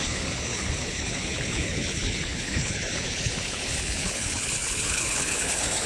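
Steady hiss of rain falling on floodwater, with a low rumble of wind on the microphone.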